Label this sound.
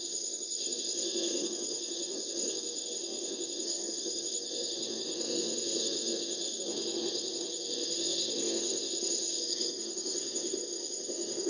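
hydraulic pump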